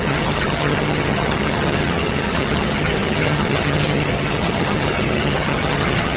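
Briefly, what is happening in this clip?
Freight train of Wascosa covered hopper wagons rolling past close by, its wheels on the rails making a steady, even noise.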